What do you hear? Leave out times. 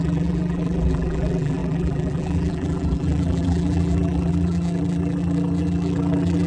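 Engine of a motorized outrigger boat running steadily under way, loud and even.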